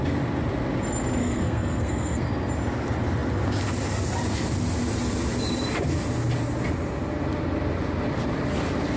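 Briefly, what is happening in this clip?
Interior of a Renault Citybus 12M city bus on the move: a steady engine and drivetrain drone.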